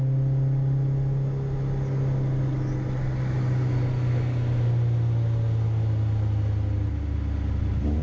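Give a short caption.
Honda Civic EG's swapped K24 inline-four engine heard from inside the cabin, running steadily at cruise.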